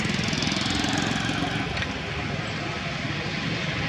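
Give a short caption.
Road traffic.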